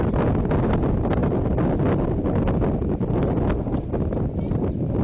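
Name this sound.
wind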